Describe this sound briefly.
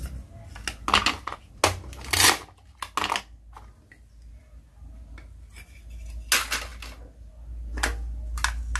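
Plastic toy play food being cut apart with a toy plastic knife on a plastic cutting board: clicks and knocks of the plastic pieces and knife.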